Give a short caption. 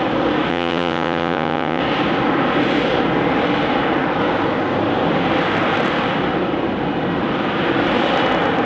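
F-35B in a STOVL hover with its lift fan engaged: the F135 jet engine and shaft-driven lift fan give a loud, steady roar with a constant whine running through it.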